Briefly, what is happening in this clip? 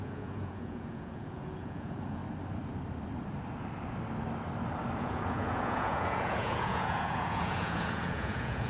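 Steady road traffic rumble.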